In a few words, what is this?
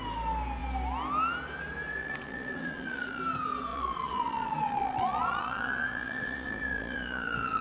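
siren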